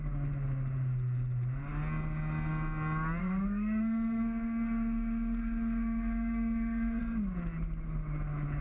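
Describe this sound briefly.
Tuned two-stroke racing scooter engine running flat out, heard from on board. It holds a steady high pitch on the straights, drops in pitch several times as the throttle comes off for corners, and climbs back up each time.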